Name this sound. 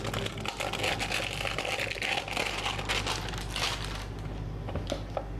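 plastic wrap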